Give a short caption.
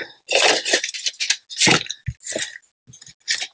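Paper banknotes and a cash envelope being handled as a bill is stuffed in: a string of short, crisp paper rustles.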